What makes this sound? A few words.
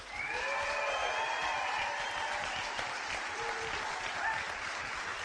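crowd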